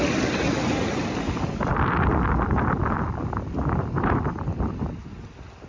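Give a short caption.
Steady rush of river rapids with wind on the microphone.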